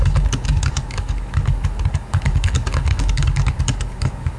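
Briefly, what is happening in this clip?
Touch-typing at about 55 words a minute on an R-Go Split Keyboard.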